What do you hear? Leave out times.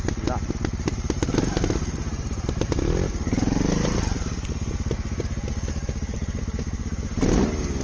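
Trials motorcycle engines idling with a fast, even ticking beat, with a few short throttle blips.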